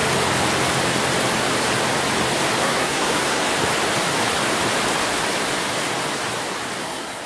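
Rushing water of a rocky stream: a steady, even hiss that fades out near the end.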